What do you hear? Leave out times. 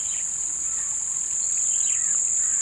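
Steady high-pitched drone of an insect chorus, with short bird chirps here and there.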